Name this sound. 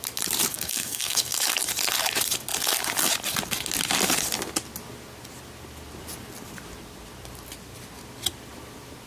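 card pack wrapper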